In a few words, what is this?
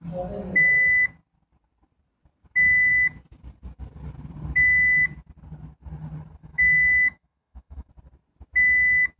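car alarm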